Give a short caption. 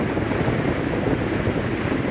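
Surf breaking on a beach, heard as a steady, loud rush mixed with wind buffeting the phone's microphone.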